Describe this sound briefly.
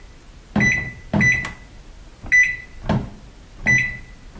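Microwave oven being set and run. About nine key presses each give a short beep.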